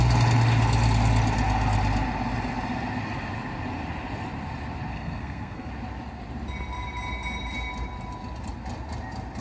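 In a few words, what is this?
locomotive engine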